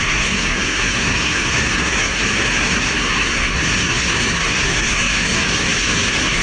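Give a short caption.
A Never Summer Proto HDX snowboard sliding and carving over packed snow, with wind rushing over the action camera's microphone.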